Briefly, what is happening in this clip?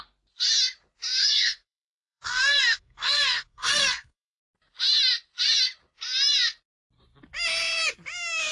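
A series of short pitched animal calls, each falling slightly in pitch, coming in groups of two to four with brief silent gaps.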